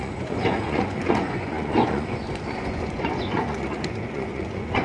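Bush fire burning through dry grass and brush, crackling with irregular sharp pops over a steady rumble; the loudest snap comes near the end.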